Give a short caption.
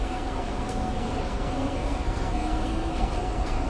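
Cabin noise of a Volvo B5LH hybrid bus under way: a steady low drivetrain rumble and hum.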